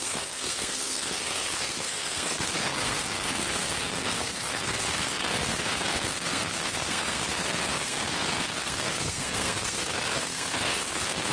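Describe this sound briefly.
Pressure washer's jet of water spraying onto a concrete patio with a steady hiss, blasting embedded dirt off the surface. A faint low hum sits under it for the first part.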